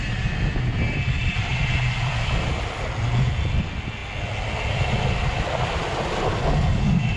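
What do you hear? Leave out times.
Zero FX electric motorcycle ridden along a dirt track: a steady low rumble of wind on the microphone and tyre noise, with no engine sound.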